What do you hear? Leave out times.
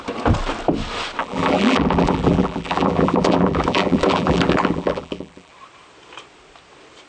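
Field stones being handled and loaded into a plastic sled that is dragged over dirt and wood chips.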